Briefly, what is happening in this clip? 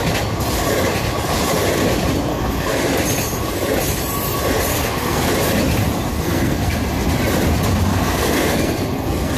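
Double-stack intermodal freight train's well cars rolling past close by: a steady rumble of steel wheels with repeated, unevenly spaced clacks over the rail joints.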